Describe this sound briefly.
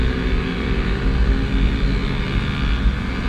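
Motorcycle engine running steadily while riding.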